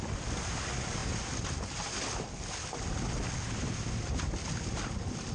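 Wind buffeting the microphone over choppy water, with waves slapping against a small boat's hull. A few light knocks stand out, the clearest about four and a half seconds in.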